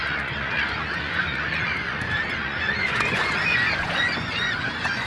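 A large flock of water birds calling without a break, many short overlapping calls at once, with a faint steady low hum underneath.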